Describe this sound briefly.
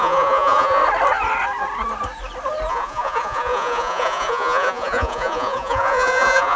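Several domestic hens clucking over one another in a steady, continuous stream of calls.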